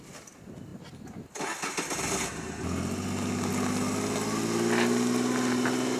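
Kawasaki side-by-side utility vehicle's engine starting about one and a half seconds in, settling into a steady run, then rising slightly in pitch as the vehicle pulls away.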